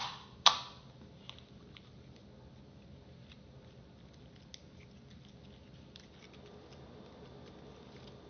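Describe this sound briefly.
Slime worked by hand.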